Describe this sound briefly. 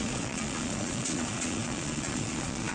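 Steady machine hum with a constant low tone, and a few faint clicks scattered through it.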